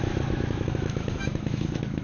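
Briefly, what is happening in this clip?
Trials motorcycle engine running at low revs close by, pulsing steadily with small throttle changes.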